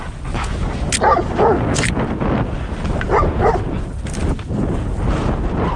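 Dogs barking and yipping in short pairs about one and three seconds in, over a steady low rumble of wind and skis moving through snow.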